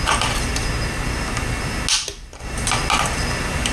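Diagonal cutters snipping the leads of newly fitted electrolytic capacitors at the solder joints on a circuit board. There is one sharp snap about halfway through, with a few lighter clicks before and after it.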